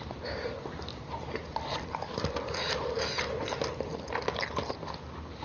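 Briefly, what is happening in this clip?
Close-miked eating sounds: chewing mouthfuls of rice and spicy meatballs, with many short wet mouth clicks and smacks. Fingers mixing rice into the sauce in a steel tray add some light scraping and tapping.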